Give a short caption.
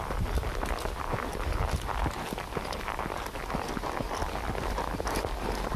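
A horse's hooves walking on a dirt trail: a steady run of irregular clip-clop steps, with wind rumbling low on the microphone.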